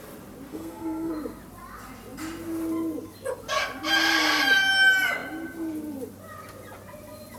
Via 1° Maggio, Bernate VA, Italia - Galli, galline e piccioni in concerto
11 December, ~15:00